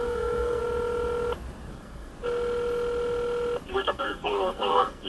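Telephone ringing tone heard through a phone's speaker: one long ring, then a second that is cut off after about a second as the call is picked up and a voice on the line begins talking.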